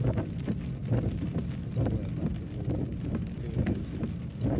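Inside a car driving on a rain-soaked road: a steady low rumble of engine and tyres on wet tarmac, with recurring low thumps every half second or so.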